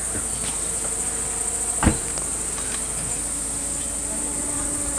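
Crickets chirping in a steady high-pitched hum, with a single sharp knock about two seconds in.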